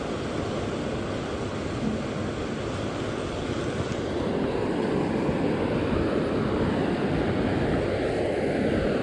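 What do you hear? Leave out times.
Steady rushing of water pouring into a concrete basin, a continuous loud roar.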